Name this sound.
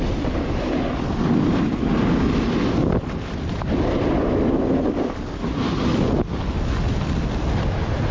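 wind noise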